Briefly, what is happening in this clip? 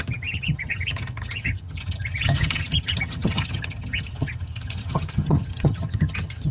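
11-day-old ducklings peeping over and over with short high calls.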